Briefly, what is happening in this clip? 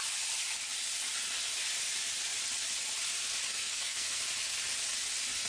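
Breaded pork cutlet shallow-frying in hot oil in a frying pan: a steady, even sizzle.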